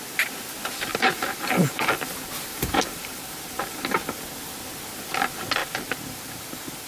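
Scattered sharp clicks and knocks, in small clusters about one and a half seconds in and again about five and a half seconds in, with one duller, deeper thump in between.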